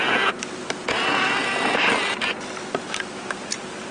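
Film advance mechanism of a 1972 Konica Autoreflex 35mm SLR being worked to wind the freshly loaded film on to the first frame. There are two ratcheting winds, a short one and then a longer one, followed by a few small separate clicks.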